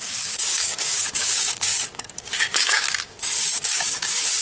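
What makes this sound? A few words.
spray can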